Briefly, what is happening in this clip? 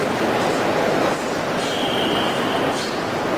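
Loud, steady industrial din on a rail coach factory's shop floor.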